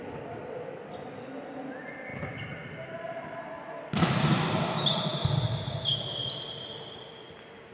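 Volleyballs hitting and bouncing on a gym court, with short shoe squeaks, echoing in a large hall. The sound gets suddenly louder about four seconds in, then fades.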